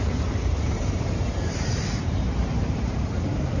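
Steady low outdoor background rumble with no distinct events, with a faint brief hiss about two seconds in.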